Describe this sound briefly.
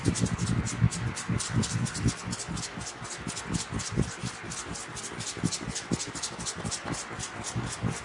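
Fingers rubbing and scratching through oiled hair on a scalp during a head massage, a quick, continuous run of rasping strokes.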